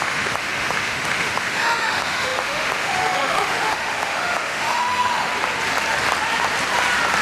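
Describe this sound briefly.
A large indoor audience applauding steadily, with voices calling out and cheering over the clapping.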